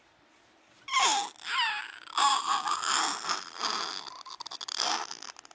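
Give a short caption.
Six-month-old baby vocalizing.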